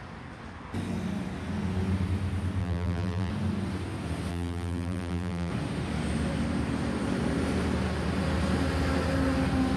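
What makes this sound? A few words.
engine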